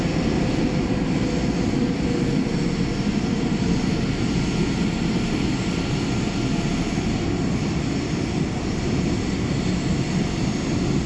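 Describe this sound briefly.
Seoul Metro Line 9 Class 9000 electric multiple unit running at speed through a tunnel, heard from inside the car: a loud, steady rumble of wheels on rail and running gear.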